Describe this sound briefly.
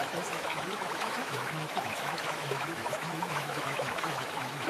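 Steady, unbroken running-water noise, like a flowing stream, with a faint wavering low hum beneath it.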